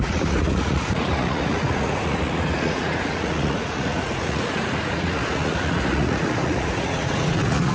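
Steady road traffic noise from cars and motorbikes crossing a bridge, growing louder near the end as vehicles pass close by.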